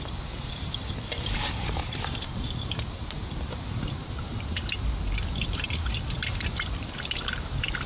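Water drops falling and ticking irregularly, many small separate hits, over a low steady rumble.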